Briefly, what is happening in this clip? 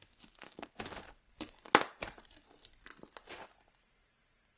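Thick fluffy slime, clear slime mixed with clay, squished and stretched by hand. It gives irregular runs of crisp, sizzly crackles and pops.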